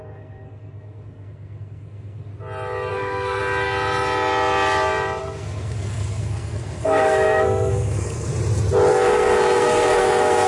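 Nathan K5 five-chime air horn on a GE C40-8 diesel freight locomotive sounding for a grade crossing: the tail of one blast, then a long, a short and a long blast. A low diesel engine rumble runs underneath as the locomotives approach the crossing.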